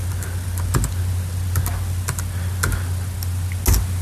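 Typing on a MacBook laptop keyboard: scattered, irregular key clicks, with one louder click near the end.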